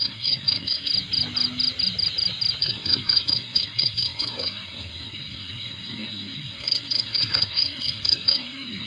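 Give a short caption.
Insects calling.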